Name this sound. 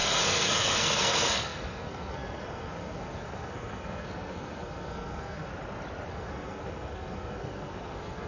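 electric locomotive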